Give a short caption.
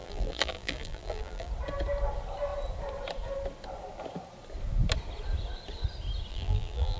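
Scattered sharp clicks and taps of small plastic and metal parts being handled while a servo linkage inside an RC boat's radio box is adjusted, over a low rumble.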